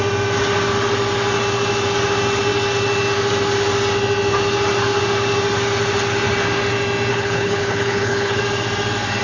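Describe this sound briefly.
Dahlih MCV-1450 vertical machining center's 50-taper spindle running steadily at its top speed of 6,000 RPM: a constant hum with a steady whine.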